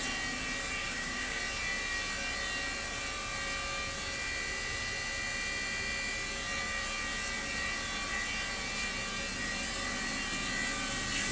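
Haas VF-4SS vertical machining center running, its spindle turning and flood coolant spraying inside the closed enclosure: a steady whine of several held tones over an even hiss.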